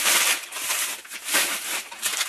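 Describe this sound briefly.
Plastic bin bag and food packaging rustling and crinkling as items are gathered off the floor and dropped into the bag.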